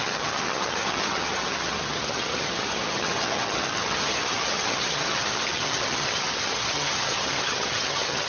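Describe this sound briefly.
Heavy downpour from a wet-season weather front pouring onto a lake surface: a steady hiss of rain on water, with scattered sharper taps from drops landing close by.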